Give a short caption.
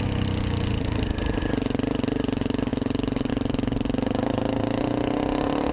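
Honda CRF250L's single-cylinder four-stroke engine running at low speed under a steady rumble of riding noise.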